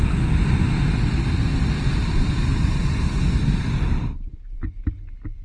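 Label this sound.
balloon burner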